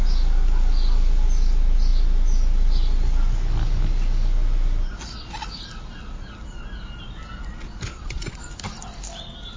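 A small bird chirping over and over, about two short chirps a second, above a steady low rumble. The rumble cuts off abruptly about halfway through, leaving faint clicks and scrapes.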